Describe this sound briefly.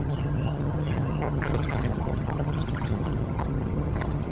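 Water splashing and sloshing now and then, over a steady rumble of wind on the microphone.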